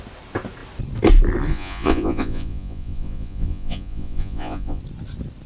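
A series of knocks and clicks, with one loud thump about a second in and a second sharp knock shortly after, then lighter tapping.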